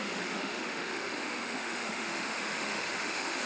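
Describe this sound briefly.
Sleeping-car coaches of an overnight passenger train from Moscow rolling past at close range: a steady rumble of wheels on rails.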